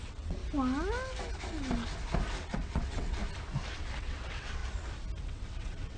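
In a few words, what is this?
squeegee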